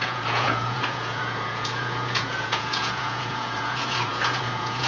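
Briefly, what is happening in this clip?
Electric juicer motor running steadily, with a low hum.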